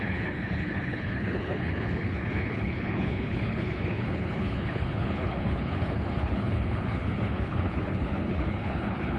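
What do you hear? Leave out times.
Freight cars of a long mixed freight train rolling past close by: a steady rumble of steel wheels on rail.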